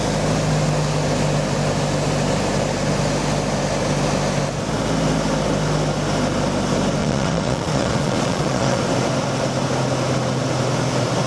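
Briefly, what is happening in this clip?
De Havilland Chipmunk's four-cylinder piston engine and propeller droning steadily in cruise, heard from inside the cockpit with the rush of the slipstream. The engine note shifts suddenly in pitch a few times.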